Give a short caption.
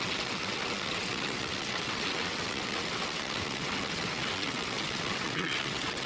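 Heavy rain falling steadily: a dense, even hiss of a downpour.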